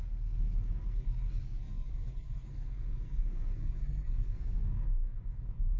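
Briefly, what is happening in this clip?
Steady low rumble of a car driving, heard from inside the cabin, with the loudness swelling and easing.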